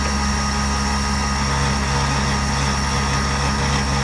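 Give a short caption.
Standing steam locomotive W22, steam hissing steadily from its front end over a low steady hum.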